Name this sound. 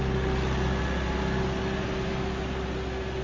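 machine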